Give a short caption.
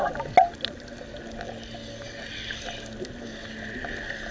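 Water bubbling and gurgling around a submerged camera, with many sharp knocks and clicks.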